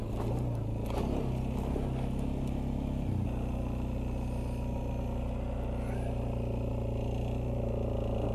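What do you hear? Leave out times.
Suzuki King Quad ATV's single-cylinder engine running steadily.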